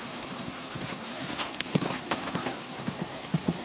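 Hoofbeats of a yearling horse cantering on a dirt and grass lunging track: a run of dull, uneven thuds that grows louder about a second in as the horse comes close, loudest in the middle.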